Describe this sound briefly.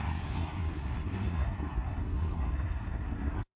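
Boeing 737's jet engines running at high power on the takeoff roll.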